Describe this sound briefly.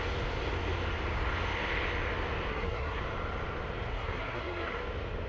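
Diesel train engines running with a steady drone.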